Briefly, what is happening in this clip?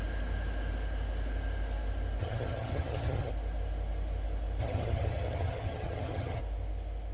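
East Midlands Railway Class 180 diesel multiple unit running past, its underfloor diesel engines droning over wheel and rail noise, steady and loud.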